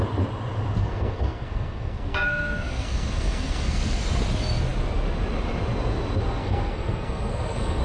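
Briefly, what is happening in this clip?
Edinburgh's CAF Urbos 3 trams running past at close range on street track.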